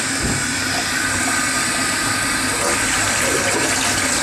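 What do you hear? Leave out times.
Cold water from a kitchen tap running steadily and faintly into a stainless steel sink, splashing as pieces of fish are rinsed under the stream.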